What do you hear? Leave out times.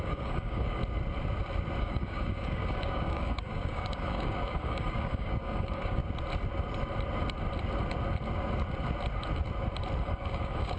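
Steady wind rush buffeting the microphone of a camera mounted on a road bike's handlebars while riding at speed, mixed with the road bike's tyre hum on asphalt.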